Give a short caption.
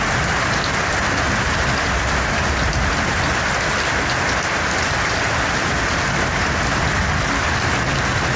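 Steady heavy rain pouring down, with low rolls of thunder rumbling in and out.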